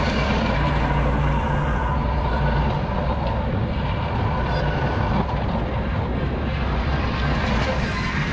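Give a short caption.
Ventrac compact tractor running steadily with its Tough Cut brush-cutter deck, a constant low engine hum as the machine moves back and forth at a stand of brush.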